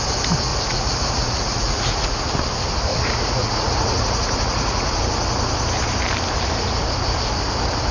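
Steady, high-pitched chorus of insects trilling in the scrub, with a few faint clicks.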